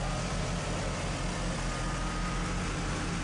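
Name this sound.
car engine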